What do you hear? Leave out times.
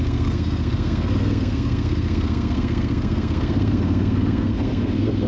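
Adventure motorcycle engine running as the bike pulls away from a stop and rides slowly on gravel.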